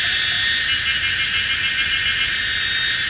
三角崙, 埔里鎮, Taiwan - In the woods
In the woods, Cicadas sound
Zoom H2n MS+XY
12 July 2016, 17:59